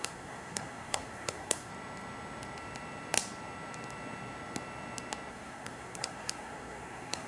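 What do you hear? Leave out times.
Wood fire crackling in a BioLite wood stove, with irregular sharp pops, some louder and in quick clusters, over a steady hiss and faint high whine.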